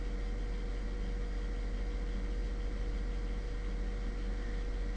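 Steady background hum and hiss with a faint constant whine, unchanging throughout; no clicks or other events.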